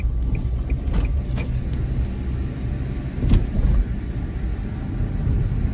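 Road and engine noise inside a moving car: a steady low rumble, broken by a few short knocks, the loudest a thump about three and a half seconds in.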